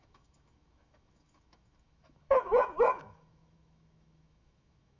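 Dog barking: a quick run of three loud barks about halfway through, each dropping in pitch.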